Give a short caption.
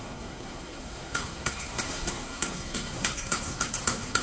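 Leftover alcohol fuel being drained from an aluminum bottle stove into a plastic measuring cup.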